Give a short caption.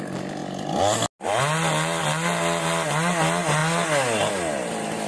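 Chainsaw running at full throttle, its engine pitch repeatedly rising and falling as it cuts into a tree.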